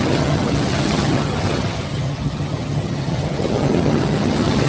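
Surf breaking steadily on a sandy beach, with wind buffeting the microphone.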